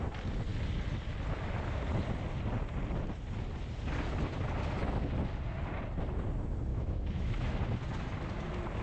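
Wind buffeting a helmet- or body-mounted camera's microphone on a fast mountain-bike descent: a steady rush heavy in the low end, broken by a few short knocks from the bike over the trail.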